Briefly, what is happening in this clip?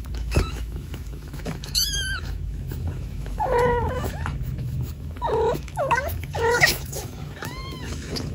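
15-day-old Maine Coon kittens mewing: short, thin, high-pitched squeaks now and then.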